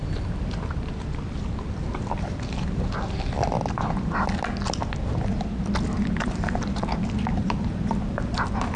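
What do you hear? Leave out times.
A dog gnawing and chewing a frozen raw turkey steak, with irregular sharp crunches and clicks of teeth on the meat.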